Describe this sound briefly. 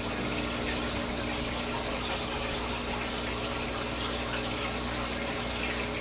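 Aquarium bubbler and filter running, a steady rush of bubbling, splashing water with a faint steady hum underneath.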